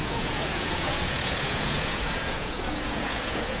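Street traffic noise: a steady rumble of passing cars, with faint voices in the background.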